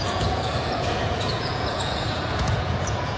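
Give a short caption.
A basketball bouncing on a gym floor during a game, with short high squeaks from shoes on the court. Under it is a steady wash of voices in a large hall.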